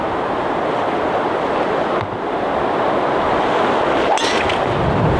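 A driver striking a golf ball off the tee: one sharp crack about four and a half seconds in, over a steady rush of wind on the microphone.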